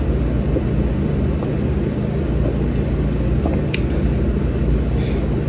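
Steady low hum of room tone, with a few faint clicks near the start and about two thirds of the way through.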